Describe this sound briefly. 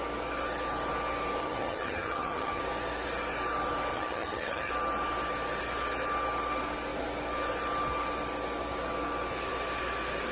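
Handheld hair dryer with a comb attachment running steadily on a child's hair: a constant whirring rush of air with a thin, high motor whine.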